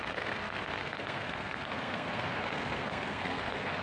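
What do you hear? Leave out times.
Heavy tropical rain pouring steadily, a dense even hiss of drops with no let-up.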